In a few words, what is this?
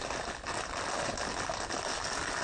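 plastic bag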